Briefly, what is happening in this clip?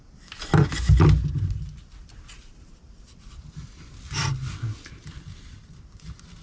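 Handling noise of wooden model-kit parts and a clear plastic disc being fitted together: scattered clicks and knocks with rubbing between them.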